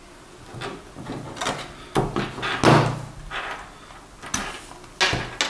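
Clicks and knocks from handling a DJI RC-N1 drone remote controller and pulling its USB cable: a few light taps, a sharper knock about two and a half seconds in and another about five seconds in.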